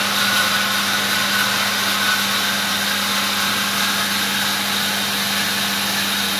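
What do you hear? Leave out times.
Miele W5873 front-loading washing machine in its final spin, the drum turning fast: a steady low hum with a high whine above it.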